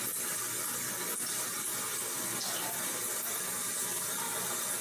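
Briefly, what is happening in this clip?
Food sizzling in a frying pan on a gas stove, a steady hiss with scattered sharp spits of hot oil, growing slowly louder.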